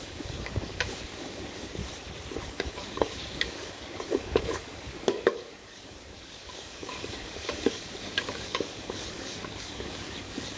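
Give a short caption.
Wooden spatula stirring a ground spice paste frying in oil in an aluminium pot, scraping and knocking against the metal in frequent, irregular clicks over a steady sizzle.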